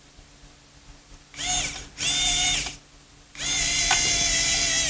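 Small cordless electric screwdriver running in three short spells, driving the terminal screws on a valve actuator's circuit board. Each spell is a steady whine that rises in pitch as it spins up. The last is the longest, with a click partway through, and it sinks in pitch as it stops.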